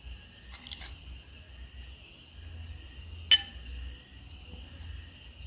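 A metal spoon clinks sharply against a ceramic plate about three and a half seconds in, with a fainter clink about a second in, over a steady high-pitched insect chorus.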